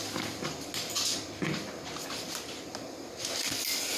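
Scattered plastic clicks, knocks and rustles of hands handling a ride-on toy motorcycle and its charger cable, with one sharper knock about one and a half seconds in.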